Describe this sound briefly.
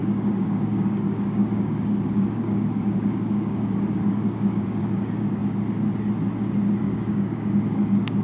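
Steady airliner cabin rumble with a constant low hum while the plane taxis on the ground, heard from inside the cabin.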